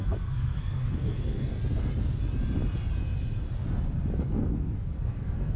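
The electric RC plane's 3536 1200 kV motor and propeller whine faintly in flight, the pitch drifting slightly as the plane moves. A steady low wind rumble on the microphone lies under it.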